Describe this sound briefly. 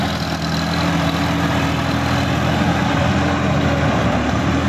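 Sonalika DI-50 RX tractor's diesel engine running steadily under load as it drags an implement through a flooded, muddy field.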